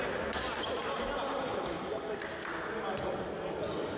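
Indistinct voices talking in a gym hall, with a few scattered sharp knocks of a basketball bouncing on the wooden court.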